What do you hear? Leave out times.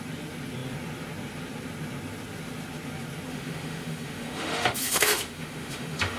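Kitchen utensils knocking on a stainless-steel counter.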